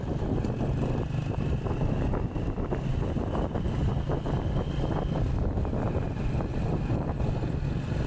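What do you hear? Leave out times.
Engine of a moving vehicle running steadily at road speed, a constant low drone with a faint whine above it, and wind rushing over the microphone.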